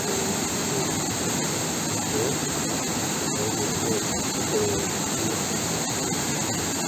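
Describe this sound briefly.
Steady rush of water from a tall, narrow waterfall falling down a rock face. Faint voices of people can be heard in the background.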